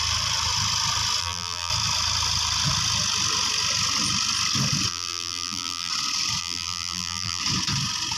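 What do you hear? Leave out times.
Fiat tractor's diesel engine running steadily under load as it pulls a seed drill through tilled soil.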